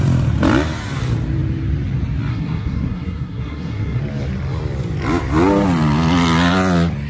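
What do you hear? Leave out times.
Several motocross dirt bike engines running on the track, revving up and falling off again as the bikes ride the course, with their sounds overlapping.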